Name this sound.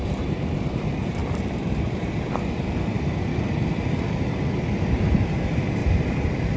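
wind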